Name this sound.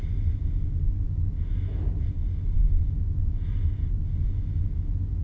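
breathing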